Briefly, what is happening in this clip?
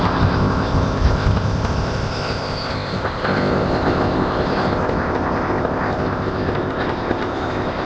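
Loud, steady wind rushing over the microphone of a paraglider in flight.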